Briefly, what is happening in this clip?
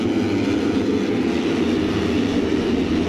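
Pack of Moto3 racing motorcycles, 250 cc single-cylinder four-strokes, running at race speed on the first lap, their engines blending into one steady, dense drone.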